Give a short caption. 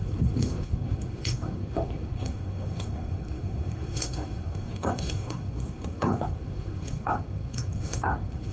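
Metal fork mashing boiled potato cubes in a ceramic bowl: irregular sharp clicks of the tines striking the bowl, faint between them.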